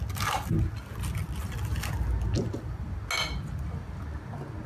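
Soft rustling and scraping as cling film is pulled back from a plate of boiled chickpeas and the plate is tilted over a bowl, with one sharper crackle a little over three seconds in.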